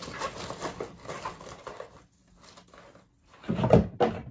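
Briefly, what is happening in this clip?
A cardboard gift box and its paper insert being handled.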